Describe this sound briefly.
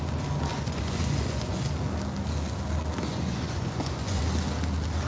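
Pork loin chops sizzling steadily on a grill grate over hot lump charcoal, with scattered small crackles and pops.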